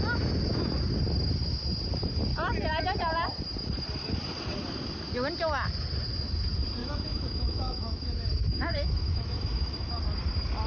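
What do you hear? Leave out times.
Insects making a steady, high-pitched drone, over uneven low rumbling that sounds like wind on the microphone. A few brief faint voices come through now and then.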